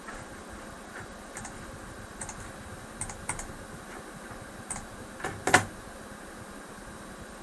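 A few scattered clicks of a computer mouse and keyboard, the loudest about five and a half seconds in, over a steady hiss.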